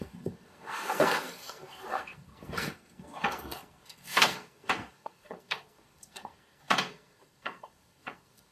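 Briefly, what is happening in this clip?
Handling noise from a metal 4U rack-mount computer case being gripped and moved by hand: irregular knocks, clunks and brief scrapes, a few of them louder.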